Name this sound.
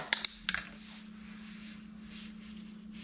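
fork whisking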